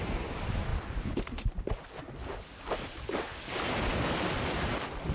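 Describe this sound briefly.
Small waves breaking and washing up a sandy beach, with wind buffeting the microphone.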